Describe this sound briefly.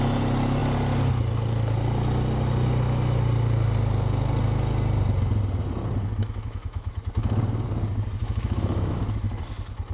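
Polaris Sportsman ATV engine running steadily under throttle.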